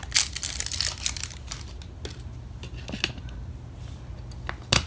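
Hands handling a plastic TV remote and its loose battery cover on a foam mat: scattered clicks and rustling, busiest in the first second or two, then sparse, with a sharp double click near the end.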